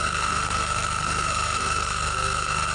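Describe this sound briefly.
A steady hiss with a constant high-pitched whine that never changes, without any sound from the scene itself.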